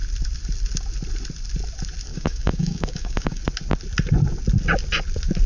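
Underwater crackle of a coral reef: many irregular sharp clicks, typical of snapping shrimp, with a couple of low muffled thuds a little over four seconds in.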